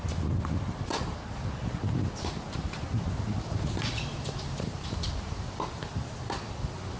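Tennis ball struck by racket strings and bouncing on a hard court during a rally: a series of sharp pops a second or so apart, the loudest about a second in.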